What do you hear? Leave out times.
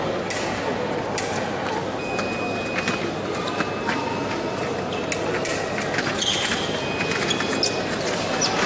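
Foil fencing bout in a large echoing hall: sharp clicks of blades and feet on the piste, short high squeaks, and voices in the background.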